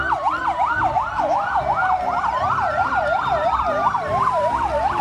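Fire engine sirens: one on a fast yelp rising and falling about four times a second, another on a slow wail gliding down and then back up.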